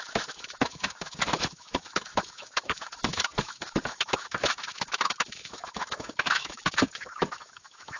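Hand plastering: a plastering blade clicking and scraping against the wall as putty is spread, in a quick irregular run of sharp ticks. Two louder clacks come close together about two-thirds of the way through, and the ticks thin out near the end.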